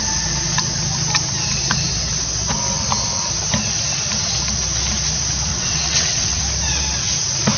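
Outdoor background: a steady low rumble and a steady high hiss, with scattered small clicks and a few short, faint chirps. A sharp click just before the end is the loudest sound.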